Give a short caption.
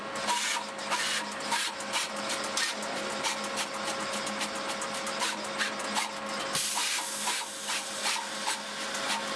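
Flying probe PCB tester running: its motors hum and whine steadily while the probe heads move fast over the board, with rapid, irregular clicks and taps as they shuttle and touch down.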